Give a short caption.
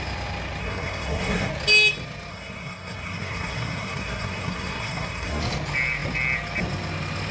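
Diesel engine of a JCB 3DX backhoe loader running steadily.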